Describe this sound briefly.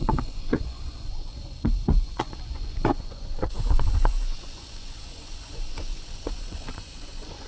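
A large knife chopping into a bamboo pole.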